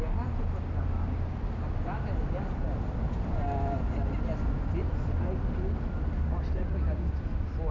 Cathédrale Saints-Michel-et-Gudule, Place Sainte-Gudule, Bruxelles, Belgium - cathedral between money and money...
Excerpts from a nightly walk through Brussels with Stephaan; a bit of out-door tourism during a study trip on EU migration-/control policy with Iris and Nadine of v.f.h.
17 October